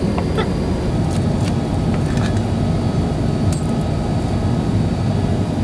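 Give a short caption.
Steady low background rumble of the workshop, with a few scattered light metallic clicks and taps from hand work with tools on an aluminium printer frame.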